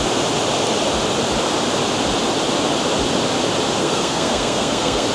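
Water pouring over a spillway: a steady, really loud rush of falling water.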